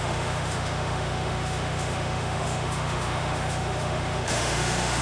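Pressure washer engine running steadily in bypass with the trigger gun released. About four and a half seconds in the trigger is pulled: a sudden hiss of high-pressure water spraying through a size 8 nozzle starts, and the engine note changes as it takes the load.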